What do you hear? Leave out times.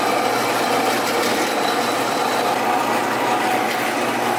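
Industrial metal bandsaw running steadily as it cuts through an aluminium intercooler pipe, a continuous mechanical whir over a low motor hum. The blade is worn down to few teeth and barely cuts.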